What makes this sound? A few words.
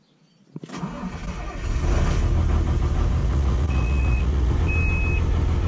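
loader engine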